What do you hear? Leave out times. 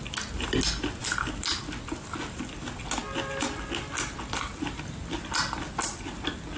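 Eating sounds of braised prawns being bitten and chewed.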